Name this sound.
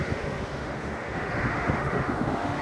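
road traffic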